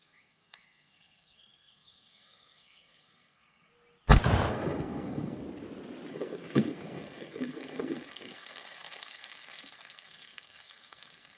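A 10-gauge shotgun fires a single 3½-inch magnum slug about three and a half seconds in, the loudest sound. Water then splashes and pours from the burst milk jugs, fading away over the following seconds.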